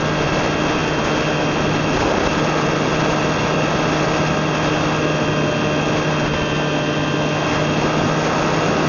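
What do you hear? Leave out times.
Onboard sound of a Skywalker FPV plane's electric motor and propeller running at a steady cruise throttle: a constant pitched hum that does not change, with wind rushing past the airframe.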